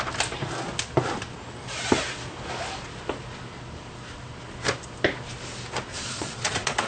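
Plastic perforated release film crinkling and rustling as gloved hands pull and smooth it over a wet epoxy carbon fiber layup, with scattered sharp clicks and a few short swishes.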